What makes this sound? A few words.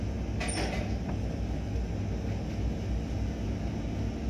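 boat engine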